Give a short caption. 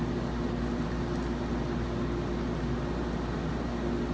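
Jetted bathtub's pump motor running steadily with a low hum, churning the bath water and foam.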